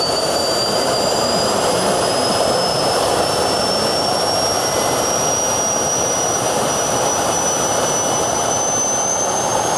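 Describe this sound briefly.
Swiwin SW120B RC turbojet engine running as it ramps up to idle: a loud rushing noise under a high whine.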